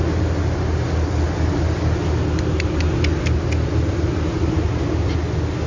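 Passenger ferry running under way: a steady low engine rumble mixed with wind and the churn of the propeller wash. About two and a half seconds in comes a quick run of short sharp ticks, and the sound drops out for an instant near the end.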